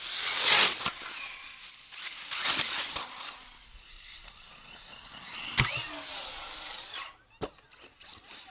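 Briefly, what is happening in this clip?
Tekno MT410 electric RC monster truck running.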